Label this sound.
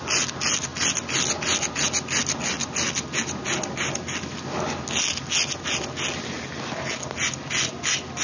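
safety razor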